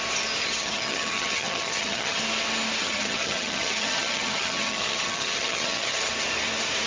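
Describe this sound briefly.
Waste-paper baler and its feed conveyor running.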